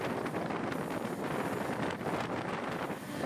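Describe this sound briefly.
Steady running noise of a moving passenger train, heard from an open coach window with loud wind buffeting the microphone.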